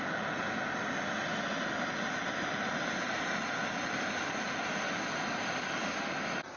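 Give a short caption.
Handheld butane torch on a gas canister, its flame hissing steadily as it singes the hair and skin of raw cow legs.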